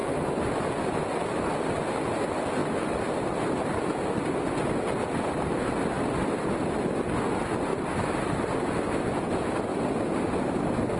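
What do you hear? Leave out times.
Steady wind rush and road noise over a camera mounted on a Kawasaki ZX-6R sport bike riding at speed, with the bike's inline-four engine running underneath.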